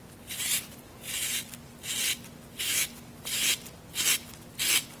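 A zucchini being turned in a handheld pencil-sharpener-style spiralizer on its finer-noodle side, the blade shaving it into thin noodles: a faint rasping scrape with each twist, about one every three-quarters of a second.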